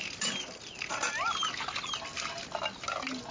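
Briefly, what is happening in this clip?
Water splashing and trickling as steel bowls and leafy greens are rinsed in a concrete basin under an outdoor tap, with small knocks of the bowls.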